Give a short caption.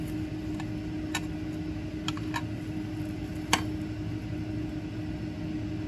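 Steady machine hum with a low steady tone, like room ventilation or a fan.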